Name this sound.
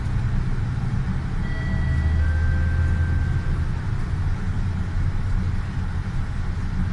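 road vehicle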